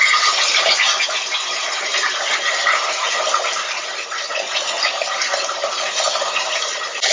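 Chopped onions frying in oil in a pressure cooker, a faint steady sizzle with a few light taps as ground masala paste is scraped in. Near the end the sizzle and the scrape of a spoon stirring get suddenly louder.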